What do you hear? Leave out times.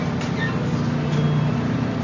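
Steady low hum of supermarket refrigerated display cases, with a few faint clicks.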